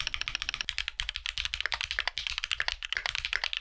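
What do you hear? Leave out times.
Continuous typing on a Keychron Q2 aluminium-case 65% mechanical keyboard with lubed and filmed Gateron Ink Black v2 linear switches, PBT keycaps and relubed spacebar stabilizers: rapid keystrokes with a clacky sound.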